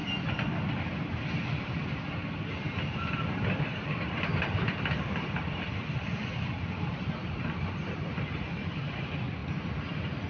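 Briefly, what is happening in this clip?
Diesel engine of a hydraulic excavator running steadily under load while it digs, a low rumble with a few faint knocks.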